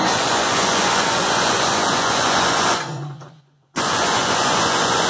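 Ingersoll Rand impact wrench running on a Case mower deck spindle's pulley nut in two loud steady bursts, the first stopping about three seconds in and the second starting a second later. It is working the nut loose to free the pulley.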